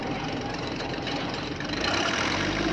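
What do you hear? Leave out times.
Heavy diesel-engine sound running steadily, as from the sound module of a Huina RC toy bulldozer while it drags a pole.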